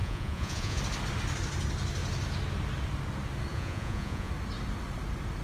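Outdoor ambience: a steady low rumble with a faint hum, the sound of distant city traffic.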